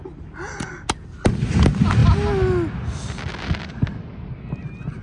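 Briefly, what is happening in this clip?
Aerial fireworks shells bursting.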